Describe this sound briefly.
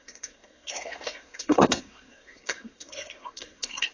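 Hammer working nails out of a wooden sofa frame: irregular metallic clicks and scrapes.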